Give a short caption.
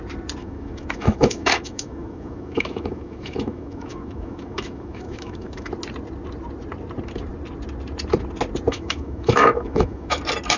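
Small clicks and taps of 3D-printed TPU parts, metal plates and screws being handled and fitted together on a small robot, with a few louder knocks.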